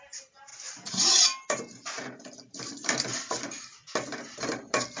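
An aluminium cooking pot's lid is lifted off with a clatter about a second in. Then a wooden spoon stirs and scrapes tomato-onion masala in the pot in repeated strokes.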